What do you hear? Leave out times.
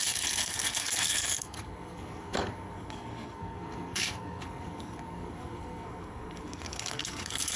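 Dry green coffee beans pouring and rattling into the plastic hopper of a RoastRite RM-800 moisture and density meter.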